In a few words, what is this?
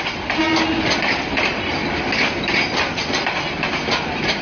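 train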